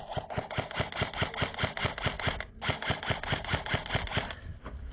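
Airsoft rifle firing on full auto: two long strings of rapid, evenly spaced shots with a short break a little past halfway, stopping near the end.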